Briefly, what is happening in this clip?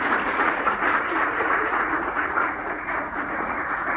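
Audience applauding.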